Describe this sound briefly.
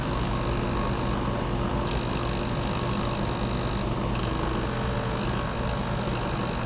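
The painting robot's small hobby servo motors buzz and whine steadily as they move the brush over the paper, under a constant hum.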